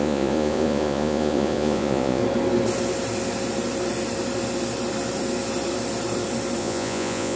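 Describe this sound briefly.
Hobby spray booth exhaust fan running steadily with a constant hum, while an airbrush sprays black paint with a high air hiss.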